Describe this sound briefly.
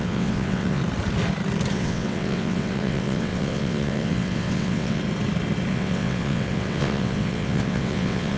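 Several riding lawn mower engines running together steadily, with a few brief sharp knocks.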